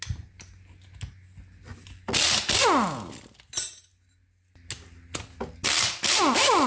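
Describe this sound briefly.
Metal-on-metal work on a W126 Mercedes front-suspension mounting bracket. There are several loud bursts of clanking, each trailing off into a falling whine.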